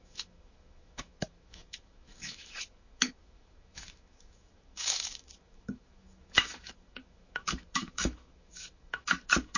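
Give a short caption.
Close-up handling sounds of hands working small objects on a wooden table: scattered clicks, taps and knocks, with a few short rasping and tearing sounds.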